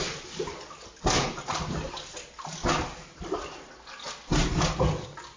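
Toilet plunger being pumped hard in a toilet bowl, water sloshing and splashing with each stroke. There are about five strokes, roughly one every second and a half, each sudden and then dying away.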